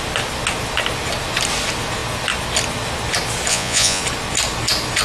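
Ratchet and 24 mm socket clicking as the crankshaft bolt is backed out of a Volvo red-block four-cylinder engine, with the crankshaft held still by a counterstay. The clicks come in an uneven series, about three a second, with a short pause near the middle.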